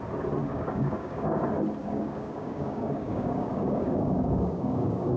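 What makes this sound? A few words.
rumble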